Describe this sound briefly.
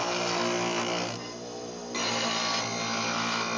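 Bench grinder running with a steady hum while a VW Beetle connecting rod is pressed against the wheel in several stretches of grinding, taking metal off to bring the rod's weight down for balancing. The grinding breaks off briefly a few times.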